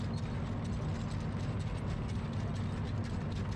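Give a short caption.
Amphibious excavator's diesel engine running steadily under a dense, fast, even clatter from its pontoon tracks as the machine travels through river water.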